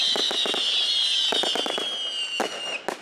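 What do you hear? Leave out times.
'Satans Beast' 200-shot single-ignition-barrage firework cake firing its final shots.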